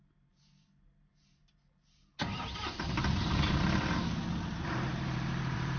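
Standby generator set's engine cranking and firing up suddenly about two seconds in, after near quiet, then settling into a steady run about two seconds later. It started on its own from a looped remote-start command in Auto mode, showing the auto-start function works.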